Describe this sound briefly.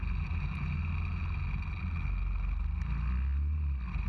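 190cc pit bike's single-cylinder four-stroke engine running at low speed as the bike rolls slowly, engine speed rising and falling a few times as the throttle is opened and closed, heard through a camera mounted on the bike.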